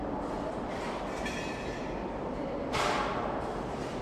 Standing outside the Metal Shop